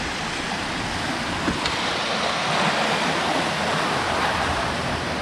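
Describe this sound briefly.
Small sea waves breaking and washing over a pebble shore.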